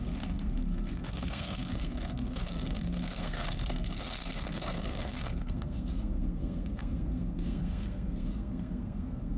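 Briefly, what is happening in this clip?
Plastic bubble-wrap packaging crinkling and tearing as a mailer is unwrapped by hand.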